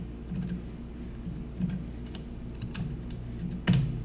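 Computer keyboard keystrokes: scattered, irregular clicks a few at a time, with a louder click near the end, over a faint steady low hum.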